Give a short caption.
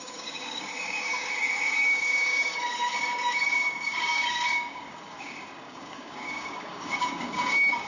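Alstom Citadis X05 light rail tram rolling past on curved track, its wheels squealing in steady high tones.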